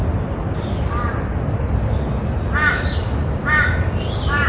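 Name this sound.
crow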